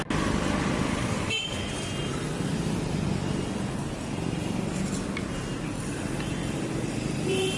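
Busy street traffic: a steady rumble of passing vehicles, with short horn toots about one and a half seconds in and again near the end. The sound cuts out for an instant near the start.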